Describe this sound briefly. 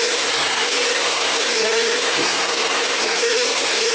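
Upright bagless vacuum cleaner running steadily: a constant rushing hiss with an even motor whine.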